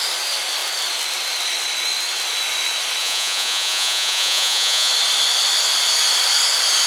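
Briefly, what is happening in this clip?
Blackboxx Super-Vulkan firework fountain burning with a steady hiss as it throws up its column of sparks.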